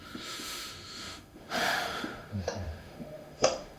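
Soft breaths close to a microphone: two puffs of air in the first half, then a single sharp click near the end.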